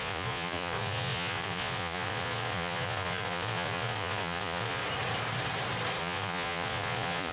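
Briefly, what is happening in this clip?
Chicken and lettuce stem simmering and sizzling in a frying pan with a little broth: a steady hiss, with a few light knocks of a spatula against the pan now and then and a low steady hum underneath.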